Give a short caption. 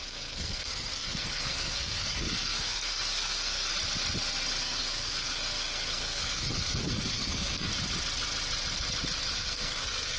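Subaru FB20 2.0-litre flat-four engine idling steadily, heard up close in the open engine bay.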